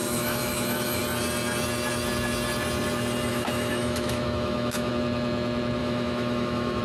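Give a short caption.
Steady electrical mains hum, with a few light clicks.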